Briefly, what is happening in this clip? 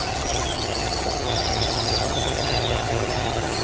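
Several songbirds chirping and singing in woodland over a steady low rush.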